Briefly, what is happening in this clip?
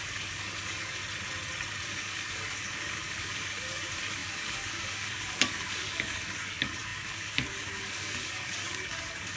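Wok of glass noodles cooking in broth on a gas burner, with a steady sizzle.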